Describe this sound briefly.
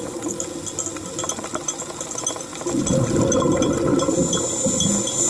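A scuba diver breathing through a regulator underwater.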